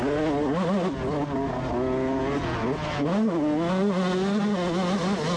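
Yamaha YZ125 single-cylinder two-stroke motocross engine running under load, its pitch rising and falling with the throttle. A little past halfway it drops, then climbs sharply, and it holds a steady high note toward the end.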